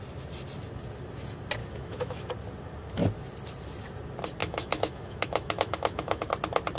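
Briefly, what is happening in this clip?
Small objects being handled on a workbench, making light clicks and taps over a steady hiss.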